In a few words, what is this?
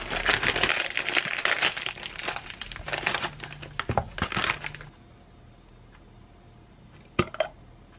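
plastic bag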